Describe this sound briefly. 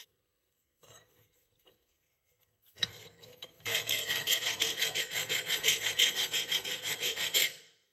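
Flat hand file rasping back and forth across a hand plane's metal lever cap, in four runs of quick strokes with pauses between. A couple of metal clinks come first as the part is handled.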